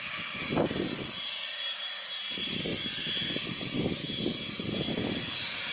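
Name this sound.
jet engine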